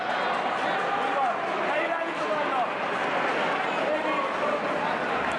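Crowd noise in a busy indoor hall: many voices talking and calling out at once in a steady din.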